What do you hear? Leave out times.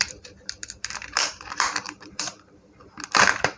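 Plastic capsule of a Melties Spacemen chocolate-ball toy being twisted and pried open by hand.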